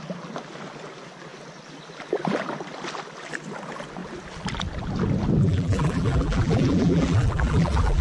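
Creek water splashing around a kayak's hull, with a few sharper splashes near the start. About halfway through it swells into a louder, steady rush with a low rumble as the kayak runs into a shallow riffle.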